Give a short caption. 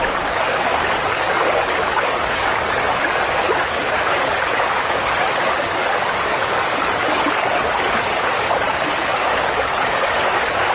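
Small mountain creek flowing over a gravel bed, a steady babbling rush of water.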